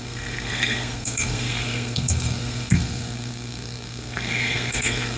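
Computer mouse clicking: a handful of quiet clicks, several in quick pairs, with a faint rustle just before the first pair and again before the last pair.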